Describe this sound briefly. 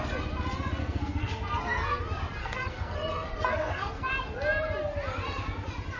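Many young children's voices chattering, calling and shouting over one another as they play, over a steady low rumble.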